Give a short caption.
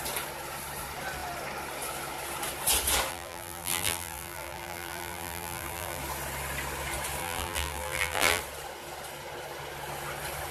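Tata Hitachi EX70 tracked excavator's diesel engine running steadily, with several sharp metal clanks as its steel tracks work along the truck's steel bed.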